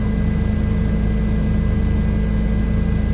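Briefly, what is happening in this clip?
Helicopter engine and rotor noise heard inside the cabin: a loud, steady drone with several constant whining tones over a low, gently pulsing rumble.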